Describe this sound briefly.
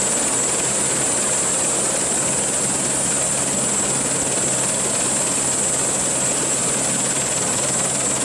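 Single-engine turbine helicopter running on the ground with its rotor turning.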